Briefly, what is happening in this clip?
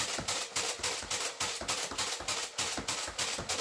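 Stock Nerf Alpha Trooper pump-action blaster pumped and fired rapidly.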